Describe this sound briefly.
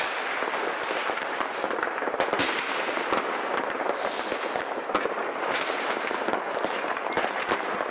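Many New Year's Eve fireworks and firecrackers going off at once.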